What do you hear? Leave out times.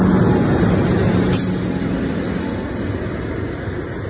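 Amtrak California bi-level passenger train with an SC-44 Charger diesel locomotive moving past on the rails.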